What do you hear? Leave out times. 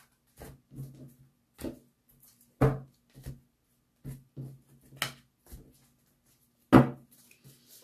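Tarot cards being shuffled and handled on a tabletop.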